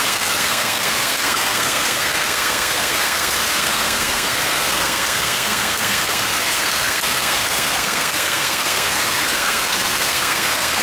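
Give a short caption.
Steady rain.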